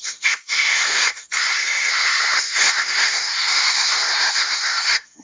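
Compressed air hissing as it blows concrete dust out of freshly drilled anchor holes in a concrete floor: a short blast about half a second in, then a longer steady blast that cuts off near the end.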